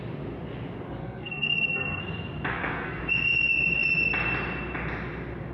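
Chalk writing on a blackboard: scratchy strokes, with two steady high squeals of the chalk, the second louder and longer.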